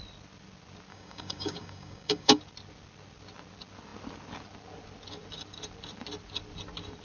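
Small screwdriver clicking and scraping against the screw terminals of a datalogger's terminal block as wire leads are fastened. Two sharp clicks come about two seconds in, followed later by a run of faint ticks.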